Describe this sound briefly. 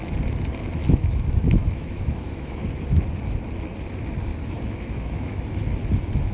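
Wind buffeting the microphone of a moving bicycle, over the rumble and small rattles of its tyres rolling across stone setts.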